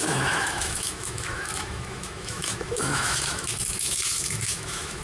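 Scissors snipping through a plastic-and-foam packaging wrap, with sharp cutting clicks and crinkling of the plastic.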